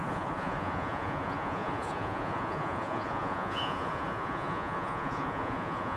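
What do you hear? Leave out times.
Steady outdoor background noise.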